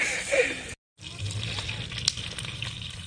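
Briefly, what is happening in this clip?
Jaraqui fish frying in oil in a plow-disc pan: a steady sizzle with scattered crackling pops.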